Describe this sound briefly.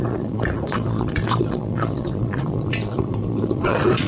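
Close-up eating sounds: soft chewing and mouth clicks over a mouthful of spaghetti, with scattered light clicks as a fork works through the pasta on the plate. A faint steady hum runs underneath.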